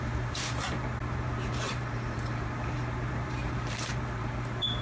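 A person chewing a mouthful of mac and cheese, with a few soft clicks and scrapes from a plastic fork and takeout dishes and a low steady hum underneath.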